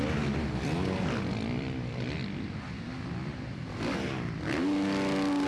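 Motocross race bikes revving hard on the track, engine pitch rising and falling with throttle and gear changes as several bikes go by. About four and a half seconds in, one engine holds a steady high note for about a second, then drops.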